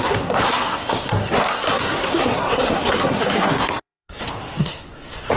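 Clatter and rustling of household junk being handled and tossed into bins, with many short knocks of plastic, wood and metal. The sound drops out completely for a moment about four seconds in.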